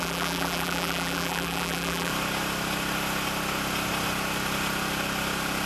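An engine idling steadily, giving an even, unchanging hum.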